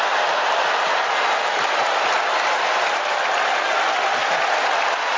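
Large audience applauding steadily in response to a punchline.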